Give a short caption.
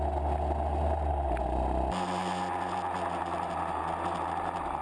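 Yamaha YZ125 single-cylinder two-stroke engine running steadily as the dirt bike is ridden.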